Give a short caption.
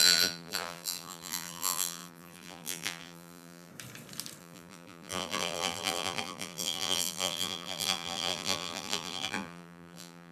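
Glass and ice clinking with tableware.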